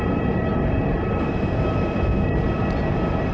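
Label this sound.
jet airliner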